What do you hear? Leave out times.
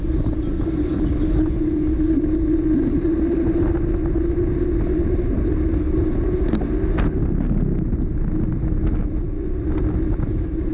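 Sport motorcycle engine running at a steady cruising speed, a continuous drone over a heavy low rumble.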